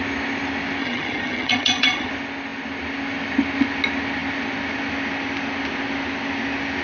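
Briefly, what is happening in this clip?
A utensil clinking against a cooking pan as cooked pancit canton noodles are mixed, over a steady low hum.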